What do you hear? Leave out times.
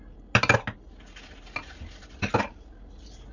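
Metal ladle clinking against a glass bowl while tomato purée is scooped out and poured into a silicone mould: about a dozen short, sharp clinks at irregular intervals.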